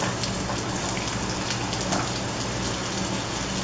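Diced onion and red bell pepper sizzling as they go into hot olive oil in a cast iron skillet: a dense, steady crackle of frying with many small spits that starts suddenly as the vegetables hit the oil.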